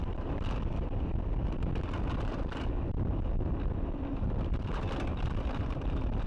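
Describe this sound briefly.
Wind buffeting an action camera's microphone as a mountain bike is ridden over rough ground, with frequent irregular clatter and knocks from the bike and its tyres on stones.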